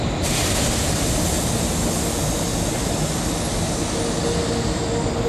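Tobu 100 series Spacia electric train running slowly into a station: steady rolling and running noise. A hiss rises about half a second in, and a steady tone joins about four seconds in.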